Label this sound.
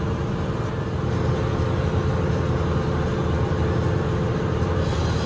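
ship machinery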